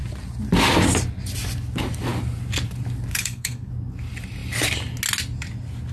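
Cardboard boxes being shifted and handled. A snap-off utility knife then slits the tape on a small cardboard box, with short sharp clicks and scrapes.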